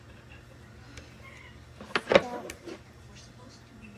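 Duct tape being pulled or peeled apart: one short, loud rip with a squealing tone about halfway through, lasting under a second.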